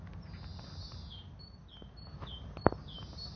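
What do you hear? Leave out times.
A songbird singing outdoors.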